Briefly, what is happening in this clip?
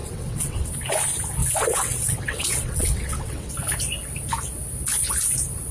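A hooked red tilapia splashing at the surface of a creek as it is played on a bamboo pole.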